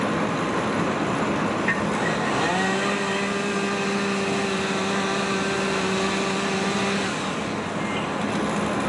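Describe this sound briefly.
Steady mechanical drone of fire apparatus engines running at a working fire.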